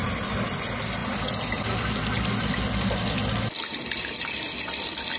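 JCB 3DX backhoe loader's diesel engine running with a steady low hum. A little under four seconds in, the sound cuts off abruptly to a steady hiss with no engine hum.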